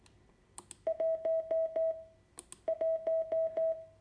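Morse code beep tone keyed out as the digit one, dit followed by four dahs, sent twice: once starting about a second in and again near three seconds. A couple of faint clicks come just before the first sending.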